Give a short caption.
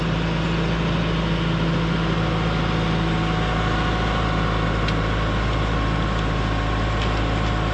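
Diesel engine of a 120-size excavator running steadily.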